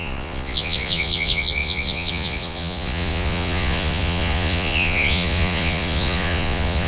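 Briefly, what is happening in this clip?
Outdoor ambience with a small bird singing.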